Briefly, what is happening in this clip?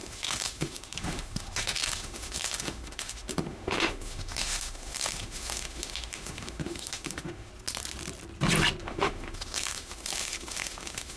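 Blocks of dyed gym chalk snapped and crushed between the fingers, giving irregular crisp cracks and crunches, sometimes several in quick succession, with crumbs pattering onto a pile of broken chalk.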